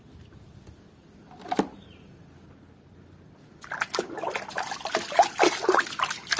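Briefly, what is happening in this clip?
Water sloshing and splashing in quick, irregular strokes as a muddy plastic animal toy is washed by hand.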